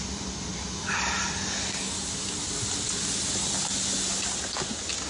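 Steady rush of air-conditioning airflow inside a parked Boeing 737 cabin, with a low steady hum under it. A brief rustle about a second in and a few light taps near the end.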